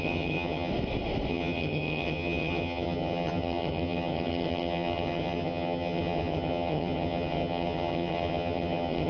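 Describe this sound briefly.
Steady loud rush of air streaming past a glider's cockpit canopy in flight.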